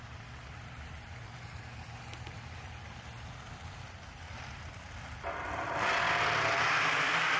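Drag race car engines rumbling at a low idle, then, about five and a half seconds in, a sudden jump to a loud, steady full-throttle run that holds on.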